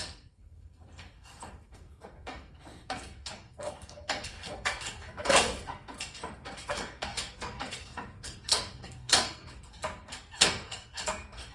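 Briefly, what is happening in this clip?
Hand-pumped hydraulic engine hoist being jacked up to lift a C4 automatic transmission on its chain.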